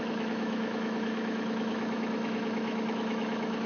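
Kubota B2301 tractor's three-cylinder diesel engine idling steadily.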